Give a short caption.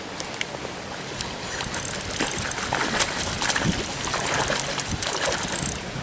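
A hooked trout splashing and thrashing at the water's surface as it is reeled in close.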